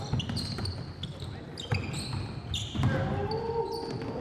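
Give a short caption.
A basketball bouncing on a hardwood gym floor, repeated sharp impacts as it is dribbled, with players' voices calling out over it.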